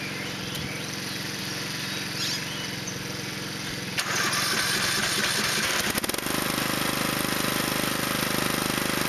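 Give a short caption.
A quieter engine idles.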